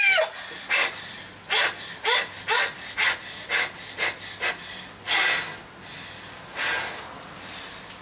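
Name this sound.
breathing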